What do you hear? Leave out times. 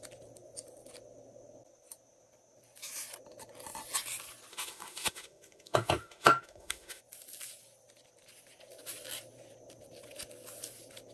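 Soft clay slime being stretched, pulled and rolled between fingers, giving several bursts of sticky crackling and tearing, over a faint steady hum.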